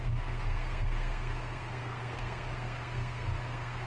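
Room tone from the microphone: a steady hiss with an uneven low rumble underneath and a few faint low bumps in the first second.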